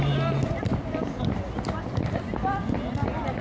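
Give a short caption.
Many children's voices calling and chattering, with frequent sharp thuds of footballs being kicked, scattered irregularly.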